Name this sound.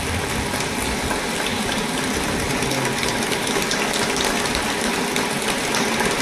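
applause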